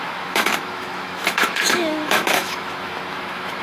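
Skateboard clacking on concrete: the tail and wheels strike the ground several times, partly in quick pairs, as the board is tipped up onto its tail and dropped back flat.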